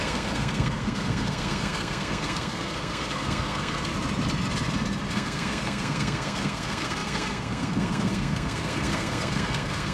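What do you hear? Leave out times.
A railway ballast regulator working: its diesel engine running steadily under a dense, continuous rush of the rear broom sweeping and flinging ballast stones off the ties.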